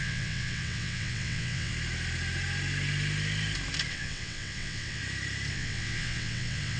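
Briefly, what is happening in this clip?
Triumph Rocket III's three-cylinder engine idling with a low, steady hum.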